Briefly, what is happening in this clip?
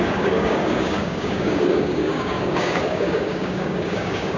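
Freight cars rolling past, steel wheels on rail running with a steady clickety-clack.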